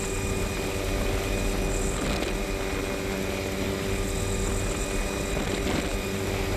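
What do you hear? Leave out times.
Helicopter engine and rotor running steadily and loud, heard from inside the cabin with the doors off, with a low rumble.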